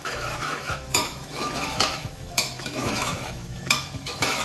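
A ladle stirring cluster beans in a pressure cooker, scraping and clinking against the metal pot several times.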